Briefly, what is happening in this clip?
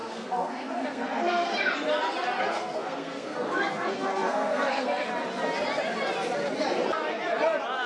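A crowd of people talking over one another, a steady mix of overlapping voices with no single speaker standing out.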